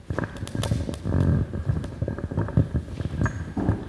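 Handling noise from a handheld microphone being passed from one person to another: a string of irregular knocks and bumps with rubbing on the mic body, loudest in the middle.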